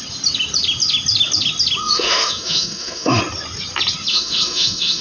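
Steady high-pitched insect drone, with two runs of quick falling bird chirps, about eight a second: one in the first two seconds and another in the last two. A brief swish comes a little over three seconds in.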